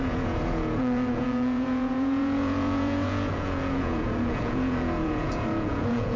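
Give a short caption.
Porsche 911 Group 4 race car's air-cooled flat-six, loud inside the cockpit, driven hard uphill. The engine note climbs and drops sharply about half a dozen times at gear changes and lifts for corners, holding near steady between.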